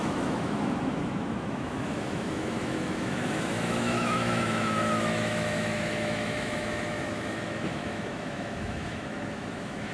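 Street traffic noise on a tram street, with a vehicle's motor whine that rises and then holds steady for a few seconds, starting about two and a half seconds in.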